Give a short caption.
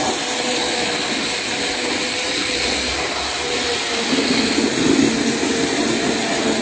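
A roughly 40-year-old N-scale model electric locomotive running on its track with passenger coaches: a steady whir from its small motor and wheels, with a faint whine that wavers slightly in pitch.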